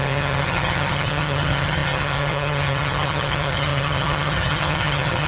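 Crane engine running steadily while it hoists a cut log section clear of the spar.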